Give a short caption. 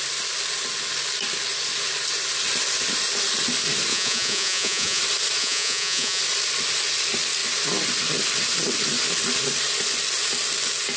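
Rice and shredded zucchini sizzling in hot oil in a Cookeo electric pressure cooker's pot, stirred and scraped around with a wooden spoon while the rice toasts.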